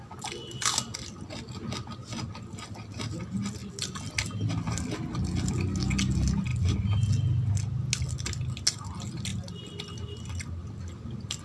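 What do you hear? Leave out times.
Close-miked wet chewing and mouth smacking of a mouthful of rice and lentil dal eaten by hand, with many sharp little clicks.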